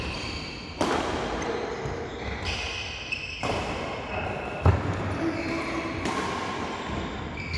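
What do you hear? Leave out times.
Doubles badminton rally.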